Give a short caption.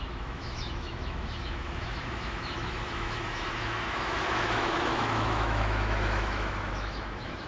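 Car engine idling steadily, with three louder swells of road noise that rise and fade as vehicles drive past.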